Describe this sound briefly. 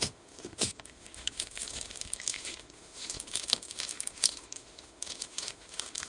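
Clear slime packed with small plastic pearl beads being pressed, poked and stretched by hand: irregular sticky pops and clicks.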